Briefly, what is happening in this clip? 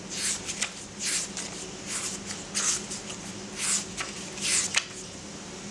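Pages of a book of thick, rough-edged wood-free paper turned by hand.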